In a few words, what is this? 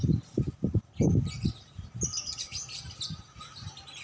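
bird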